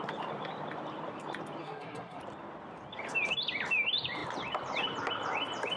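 Wind noise on the microphone. From about halfway in, a songbird sings loud, high chirps: first a quick jumble, then a steady run of short repeated notes about twice a second.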